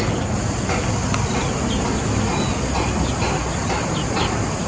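Steady outdoor background noise of a shallow rocky stream, with faint short high bird chirps scattered through and a brief thin whistle about two and a half seconds in.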